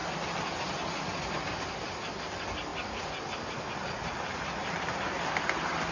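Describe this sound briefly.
Several O-gauge tinplate toy trains running on three-rail tubular track.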